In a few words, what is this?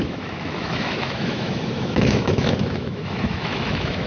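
fireworks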